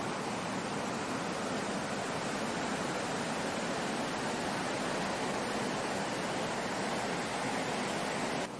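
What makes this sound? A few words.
ocean waves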